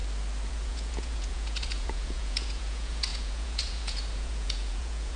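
Computer keyboard keys tapped one at a time while a number is typed: a string of sharp, irregularly spaced key clicks.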